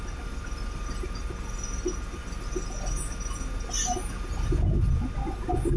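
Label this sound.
truck engine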